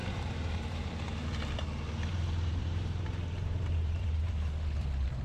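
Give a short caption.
Snowcat's engine pulling under load.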